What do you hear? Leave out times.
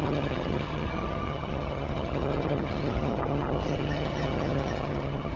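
Diesel wheel loader running steadily while its bucket tips wet distillers grains into a running Supreme vertical feed mixer truck, with irregular rattles and knocks from the bucket and falling feed.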